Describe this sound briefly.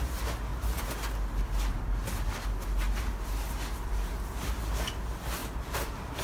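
Feet and clothing of a kung fu practitioner performing the Pak Mei Dragon form: irregular taps, stamps and rustling snaps.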